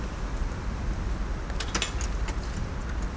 Jūrmala, Latvia, empty sport hall
after a rain. waters dripping on metallic constructions. Majori Sport Hall: Recognition at the Award of Latvian architecture 2007
Nomination for Russian architecture prize Arhip 2009.
Shortlisted at EU prize for Contemporary architecture - Mies Van Der Rohe Award 2009